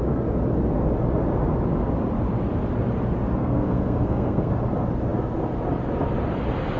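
Steady low rumble of urban street ambience at night, with a faint steady hum underneath.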